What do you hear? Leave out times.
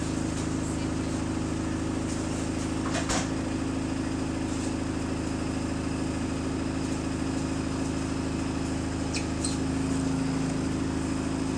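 Bus engine and drivetrain heard from inside the passenger saloon.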